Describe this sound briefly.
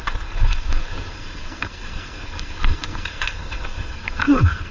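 Mountain bike riding over a dirt forest trail.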